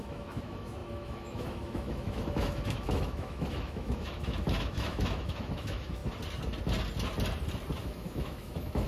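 Hiroshima Electric Railway 3800-series articulated tram rolling slowly past at close range. Its wheels clack over the rail joints in a quick, irregular run of knocks over a low rumble, starting about one and a half seconds in.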